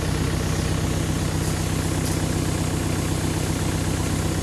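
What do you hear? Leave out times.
Tractor engine running steadily at a constant speed while an orchard sprayer jets its stream, the engine drone even and unchanging throughout.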